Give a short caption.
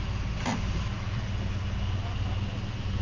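Steady low hum of an idling car engine, heard from inside the car at the fuel pump.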